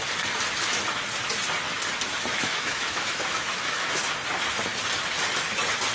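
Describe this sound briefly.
Hailstones and rain pelting corrugated roofing: a dense, loud patter full of sharp clicks of hail hitting the sheets.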